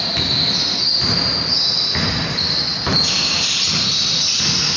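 Basketball being dribbled on a hardwood gym floor, about two bounces a second, echoing in a large hall, with high squeaks.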